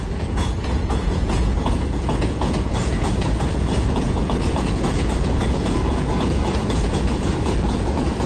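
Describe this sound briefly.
New York City Subway 6 train of R62A cars running on elevated steel track: a loud, steady rumble with wheels clacking over the rail joints.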